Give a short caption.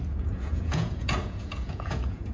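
Knocks and clatters of a carburetor and its parts being set into a lidded plastic bucket of parts cleaner.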